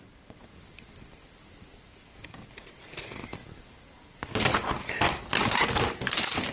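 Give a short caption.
Paper rustling and crinkling as a printed instruction manual is handled.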